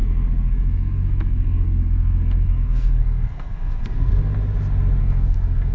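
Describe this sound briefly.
A car driving, heard from inside.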